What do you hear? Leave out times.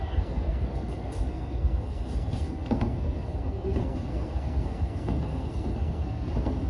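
JR East E231-series electric commuter train running at speed, heard from inside the front cab: a steady low rumble of wheels on rails.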